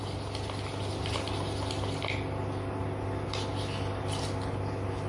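Paintbrush working paint in a plastic palette well: faint wet squishing with a few light ticks of the brush against the plastic, over a steady low hum.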